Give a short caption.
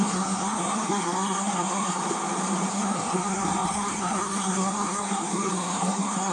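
N-scale model train of long box and container wagons running past close by: the locomotive's small electric motor hums steadily over the noise of the wheels rolling on the track.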